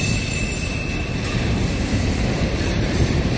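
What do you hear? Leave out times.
Double-stack intermodal freight train rolling past at close range: a steady, loud rumble of steel wheels on rail with no pauses.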